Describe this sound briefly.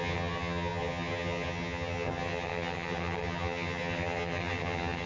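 Steady rumble of wind and road noise from a moving bicycle, with a hum that slowly rises and falls in pitch.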